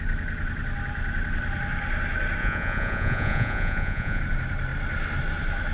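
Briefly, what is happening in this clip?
ATV engine running under way, its pitch rising and falling with the throttle, with a steady high whine alongside.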